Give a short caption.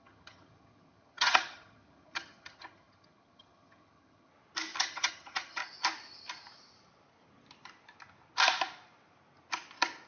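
The bare mechanism of a Saldorita mechanical adding machine, a Swedish adder of about 1938–39, clicking and clacking as it is worked by hand.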